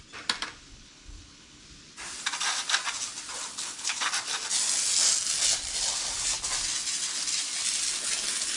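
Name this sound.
water hose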